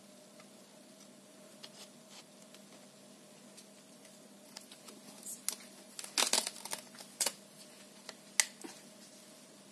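Hands handling a Dell Precision 5520 laptop display assembly: scattered sharp clicks and taps of plastic and metal parts, clustered a little past the middle, over a steady low hum.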